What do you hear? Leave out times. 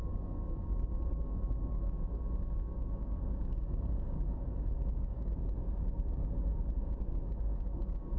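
Steady engine and tyre rumble of a car driving at road speed, heard from inside the cabin.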